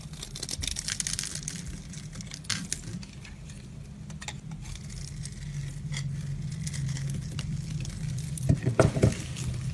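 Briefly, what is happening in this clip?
Snap-off utility knife blade scraping and slicing through bars of soap, with brittle crackling and clicking as flakes and scored cubes break away and crumbles patter down.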